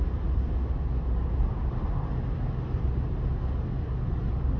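2024 Porsche Macan GTS cruising at road speed, heard from inside the cabin: a steady low rumble of tyre and engine noise.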